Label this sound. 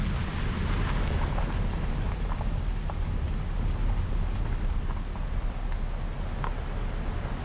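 river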